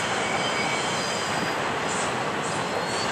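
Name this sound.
freight train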